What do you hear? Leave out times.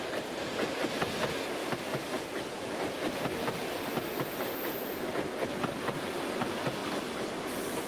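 Passenger coaches rolling past, their wheels clattering over rail joints and points.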